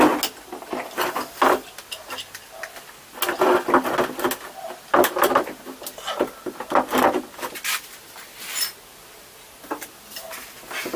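Irregular knocks, clicks and rattles of hands and a screwdriver working on the terminals and plastic frame of a wall-mounted ultracapacitor bank. They come in several clusters and thin out to a few scattered clicks in the last few seconds.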